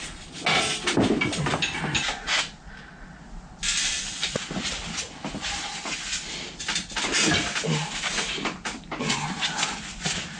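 Intermittent knocks and scraping from the heavy cast-iron Bridgeport mill ram being shifted by hand and worked onto the turret's dovetails, with the loudest knock a little under seven and a half seconds in.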